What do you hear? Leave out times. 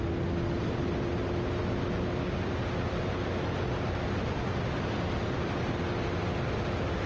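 Honda 100 motorcycle's small single-cylinder four-stroke engine running at a steady cruise, its pitch drifting slightly up and down, under a heavy rush of wind noise on the microphone.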